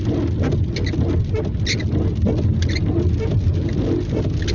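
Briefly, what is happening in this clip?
Inside a car driving in the rain: a steady rumble of tyres on the wet road and the engine, with rain pattering on the car and scattered short ticks and taps while the windshield wipers sweep.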